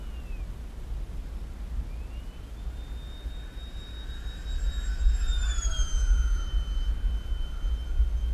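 ParkZone Habu foam RC jet's brushless electric ducted fan whining in flight. The whine fades away at first, comes back rising in pitch about two seconds in, grows louder, then drops in pitch as the jet passes low about five and a half seconds in. Wind buffets the microphone throughout.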